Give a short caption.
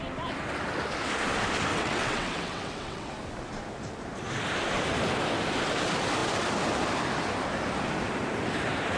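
Small Mediterranean waves breaking on a sandy beach.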